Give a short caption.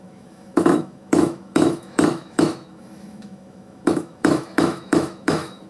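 A hammer tapping on a steel anvil, about fourteen sharp taps in short uneven groups, each with a brief metallic ring. These are light taps setting soldered jump-ring crimp beads onto leather cord.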